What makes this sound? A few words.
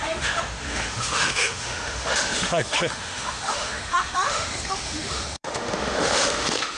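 skateboard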